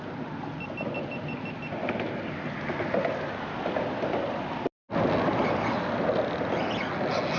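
Steady wind and water noise on a small fishing boat. About a second in there is a run of six faint short beeps, and the sound cuts out for a moment near the middle.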